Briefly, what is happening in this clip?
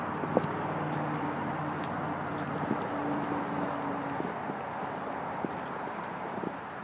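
Steady outdoor background noise with a faint low hum, broken by a few scattered footsteps on pavement and handling clicks.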